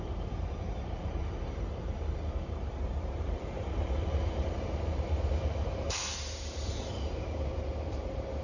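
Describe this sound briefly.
Diesel locomotive engine running as a train rolls slowly past close by, a steady low rumble.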